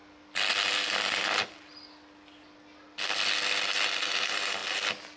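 Electric arc welding crackling in two bursts, one about a second long and then one about two seconds long: spot welds fixing a nut onto the tip of a rust-seized stud. A faint steady hum runs underneath.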